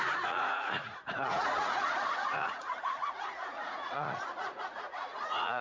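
Laughter that goes on with only a brief break about a second in.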